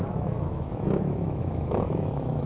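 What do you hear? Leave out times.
Motorcycle engine running while riding, with road and wind noise, picked up from a camera on the bike.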